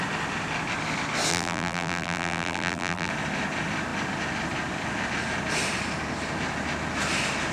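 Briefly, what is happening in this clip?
Fishing cutter's diesel engine running with a steady low drone.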